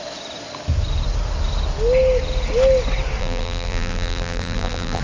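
Night-time woodland ambience: crickets chirping in a regular pulse, and an owl hooting twice about halfway through. A low steady rumble comes in suddenly a little over half a second in.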